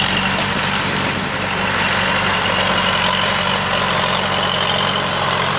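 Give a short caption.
Heavy diesel earthmoving machinery running: a continuous deep engine drone that shifts in pitch a few times, with a few short clicks.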